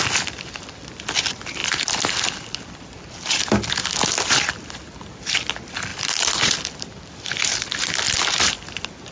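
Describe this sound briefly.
Hands squeezing, stretching and pressing clear glitter slime packed with plastic beads and charms.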